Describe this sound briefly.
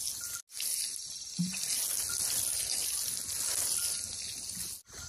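Water from a plastic watering can's rose sprinkling onto loose, freshly dug soil.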